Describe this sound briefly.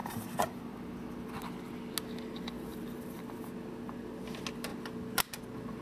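A 78 rpm shellac record turning on a 1970s Philips record player: a few small clicks.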